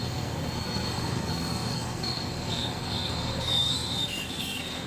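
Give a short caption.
JCB 3DX backhoe loader diesel engines running steadily under load while digging soil.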